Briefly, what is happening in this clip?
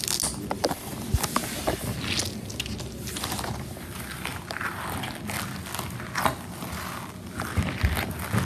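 A rubber stress ball filled with water beads being squeezed and moved about on a wooden table: irregular small clicks and rustles.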